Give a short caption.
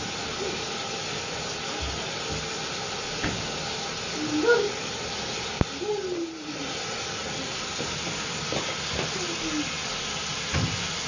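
Bathtub filling from the tap: a steady rush of running water. A toddler's short babbling calls sound over it several times.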